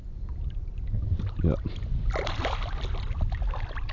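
Water splashing as a large wels catfish breaks the surface beside the boat, loudest about two and a half seconds in, over a steady low wind rumble on the microphone. A short voice sound comes just before the splash.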